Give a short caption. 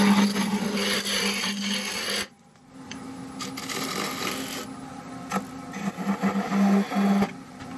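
Wood lathe running while a gouge cuts a spinning wooden spindle.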